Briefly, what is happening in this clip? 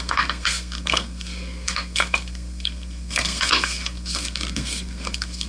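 Sheet of paper rustling and crinkling as a paper airplane's wing is folded over and the crease is pressed flat by hand, in scattered short crackles.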